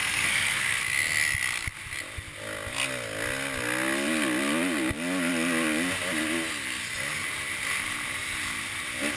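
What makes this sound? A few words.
dirt bike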